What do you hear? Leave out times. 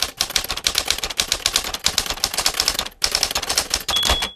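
Manual typewriter keys clacking in quick runs, with a few brief pauses, as a line of text is typed. A short high ring sounds just before the typing stops.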